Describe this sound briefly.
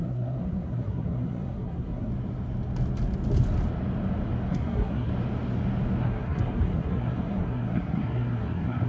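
Steady road and engine noise inside a moving car's cabin, with a low hum.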